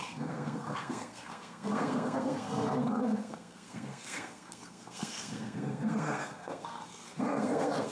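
Two boxer dogs growling in play as they wrestle and mouth at each other, in rough bursts, the loudest about two to three seconds in and again near the end.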